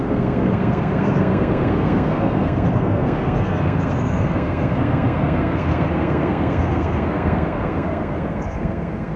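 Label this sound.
passing vehicle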